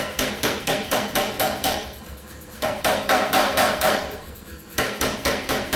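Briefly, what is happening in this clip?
Anyang pneumatic power hammer striking a glowing steel billet in short bursts of several quick blows each, about eight bursts with brief pauses between them, as the bar is forged.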